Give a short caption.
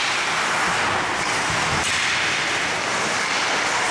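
Steady crowd noise from spectators in an ice hockey rink, a dense wash of voices and shouting over the play.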